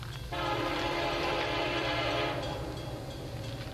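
Air horn of an approaching Kansas City Southern freight locomotive, sounded for the grade crossing: one long blast of a several-note chord, about two seconds long, starting about half a second in, over a low steady rumble.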